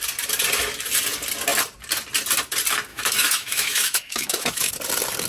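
Sheet of aluminium foil being handled and crumpled: a dense crackling rustle for about four seconds, then a few scattered crackles and taps.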